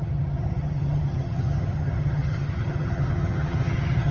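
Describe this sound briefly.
Kansas City Southern diesel freight locomotive approaching, a steady low engine rumble that grows louder as it nears; the last of its horn cuts off just as it begins.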